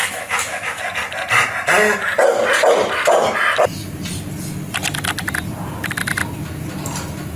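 A dog panting in quick short breaths, about four a second, with a brief whimper midway. The panting cuts off suddenly a little over three and a half seconds in, leaving a steady low hum with two short runs of rapid clicking.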